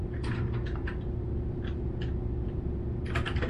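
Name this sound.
puppy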